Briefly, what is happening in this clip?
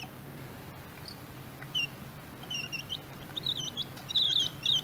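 Cockatiel chicks in a nest box giving many short, high squeaky chirps.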